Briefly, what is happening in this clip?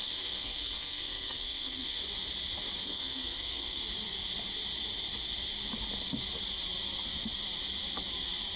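Steady, high-pitched chorus of insects that does not let up, with a couple of soft knocks as wooden hive frames are handled.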